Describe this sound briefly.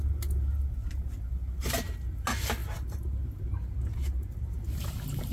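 A metal spatula clicking and knocking a few times against an aluminium serving tray as fried bulani are set down on it.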